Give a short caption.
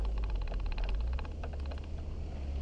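Off-road SUV driving over a rough forest dirt track, heard from an exterior camera by the wheel: a steady low rumble of wind buffeting and tyre noise, with scattered clicks and rattles from stones and the suspension.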